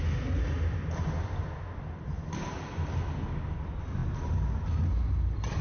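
Badminton play in a large indoor sports hall: sharp racket-on-shuttlecock hits and thuds of shoes on the wooden court, each echoing in the hall, about four times, over a steady low rumble.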